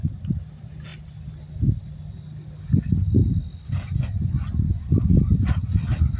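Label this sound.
footsteps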